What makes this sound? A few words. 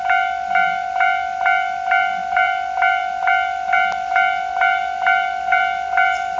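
crossing bell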